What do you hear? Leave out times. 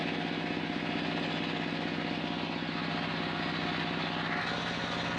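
Stationary engine driving a large sawmill circular saw, running steadily with a rapid, even pulsing beat as the blade spins.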